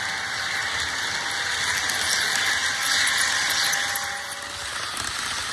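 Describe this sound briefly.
HO-scale model train running on track, the wheels giving faint, thin squealing tones over a steady rolling noise.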